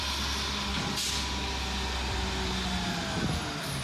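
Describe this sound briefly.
Garbage truck's diesel engine running as it drives up and stops.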